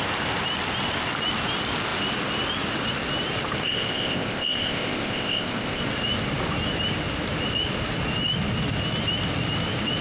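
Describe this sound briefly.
Steady rain falling during a thunderstorm, with a high chirp repeating evenly throughout.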